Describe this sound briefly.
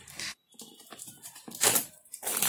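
Clear plastic shrink-wrap crinkling and tearing as fingers peel it off a cardboard box, in irregular rustling bursts with short pauses between.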